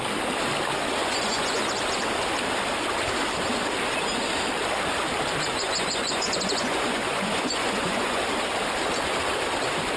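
Shallow creek water flowing over riffles, a steady, even rush and burble of moving water.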